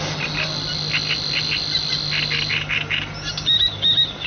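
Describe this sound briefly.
Pond-side wildlife ambience.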